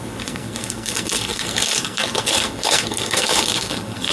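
Foil wrapper of a trading-card pack crinkling and tearing as it is opened by hand, in a string of crackly rustles that are loudest in the middle.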